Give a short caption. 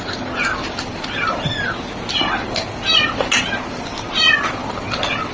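Close-up mouth sounds of eating by hand: wet lip smacks and short squeaky sucking chirps as food is pushed in with the fingers.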